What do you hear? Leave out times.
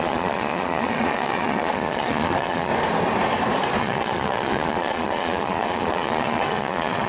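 Express passenger train passing at speed, its wheels clattering steadily over the track.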